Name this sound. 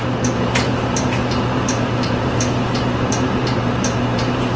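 bus turn signal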